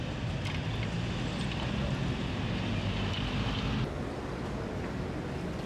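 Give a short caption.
Street traffic: vehicle engines running and road noise.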